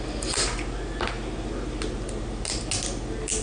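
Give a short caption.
Snow crab leg shells cracked and snapped apart by hand: sharp, short cracks at irregular intervals.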